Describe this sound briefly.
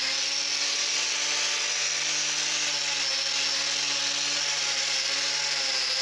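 Angle grinder running continuously with its disc pressed against a cow's claw, grinding down the hoof in a trimming chute. Its whine dips in pitch briefly now and again as the disc bites in under load.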